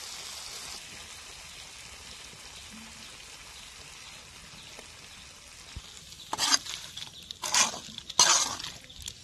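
Snail curry sizzling in a metal wok. In the second half a metal ladle stirs it in several loud scraping strokes against the pan.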